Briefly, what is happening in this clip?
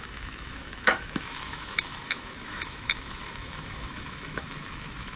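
Softshell crabs sizzling over hot charcoal on a grill's steel grate, a steady frying hiss.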